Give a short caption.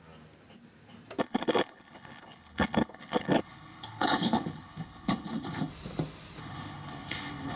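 Fresh banana leaves crackling and rustling as they are handled and folded, in scattered sharp clicks.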